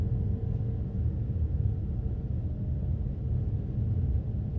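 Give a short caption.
Cabin noise of a Boeing 777-200 with Rolls-Royce Trent engines taxiing: a steady low rumble with a faint steady hum over it.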